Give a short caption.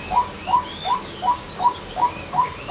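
Female white-breasted waterhen calling.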